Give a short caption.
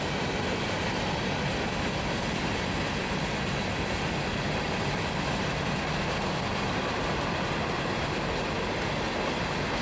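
Norfolk Southern freight train passing.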